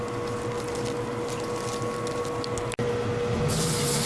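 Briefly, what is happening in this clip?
Marunaka Supersurfacer fixed-knife planer running steadily, a constant hum with a steady mid-pitched tone.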